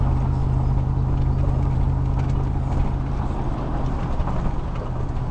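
A 2000 Chevrolet Silverado's 4.8-litre V8 cruising steadily at about 40 mph, heard from inside the cab: a steady low engine and exhaust drone over road and wind noise.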